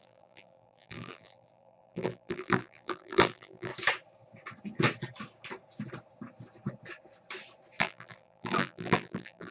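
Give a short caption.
Trading card pack wrappers being torn open and crinkled, with cards clicking and snapping as they are handled.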